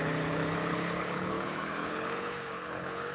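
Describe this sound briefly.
Dodge Challenger's engine revving hard through a burnout, with the tyres squealing as they spin on the pavement.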